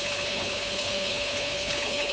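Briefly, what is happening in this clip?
A G Paik sliding-table saw running steadily, its motor and spinning blade giving a constant whine over a steady rush of noise.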